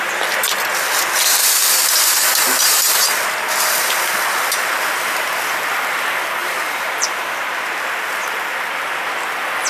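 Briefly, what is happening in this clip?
A fallow deer haunch sizzling steadily as it sears on a hot charcoal grill grate.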